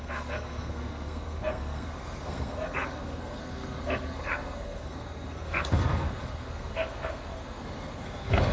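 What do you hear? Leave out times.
Mack LEU CNG garbage truck's natural-gas engine running with a steady low rumble as the truck approaches.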